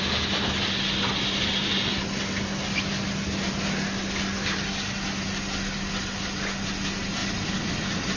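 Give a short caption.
Rollover gantry car wash running over a car: a steady motor hum under the wash of spraying water and rotating brushes.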